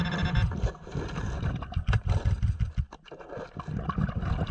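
Underwater handling noise: muffled low thumps and scraping clicks as a gloved hand digs through lake-bottom sand. A handheld pinpointer's steady buzzing alert tone stops under a second in.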